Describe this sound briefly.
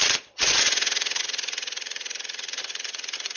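3/8-inch impact wrench hammering through a swivel socket on a stuck bottom brake caliper bolt: two short bursts.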